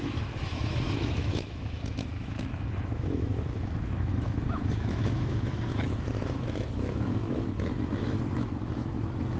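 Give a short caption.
ATV (quad bike) engine running steadily under way.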